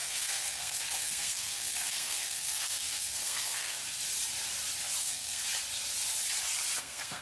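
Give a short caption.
A hand trowel scraping and smoothing wet cement render over a brick wall.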